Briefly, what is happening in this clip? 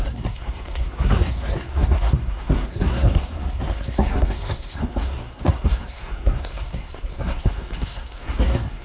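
A cat pouncing and scrambling on a bed after a feather wand toy: irregular soft thumps and rustling of the bedspread.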